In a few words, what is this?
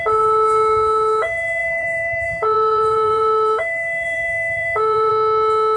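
level crossing alarm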